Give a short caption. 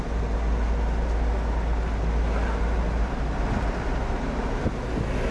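Engine and road noise heard inside the cab of a large vehicle while driving: a steady low rumble.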